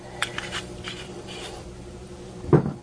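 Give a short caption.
Kitchenware being handled on a counter: scattered light clinks and clicks over a steady low hum.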